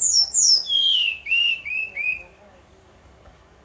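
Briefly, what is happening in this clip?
Brown-chested jungle flycatcher (sikatan rimba dada coklat) singing in separate bursts, about seven in all.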